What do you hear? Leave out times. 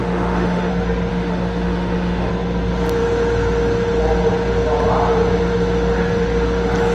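Interior sound of an MTA Long Island Rail Road M7 electric railcar.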